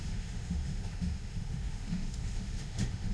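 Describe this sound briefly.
Clicks and knocks from an Ito En drinks vending machine being used.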